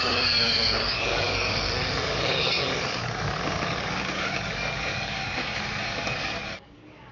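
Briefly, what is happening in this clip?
Electric rotary polisher with a foam buffing pad running against a freshly painted 2K urethane scooter body panel, its motor whine wavering as the pad is pressed and moved.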